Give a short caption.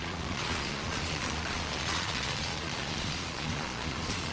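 Freight train of loaded tank cars rolling past at a grade crossing: a steady rumble of steel wheels with clicking over the rail joints.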